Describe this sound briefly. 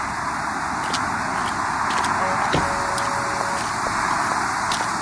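Steady background noise of city street traffic.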